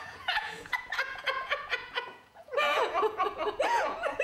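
Women laughing together, giggling and chuckling, with a short lull about halfway through before the laughter picks up again.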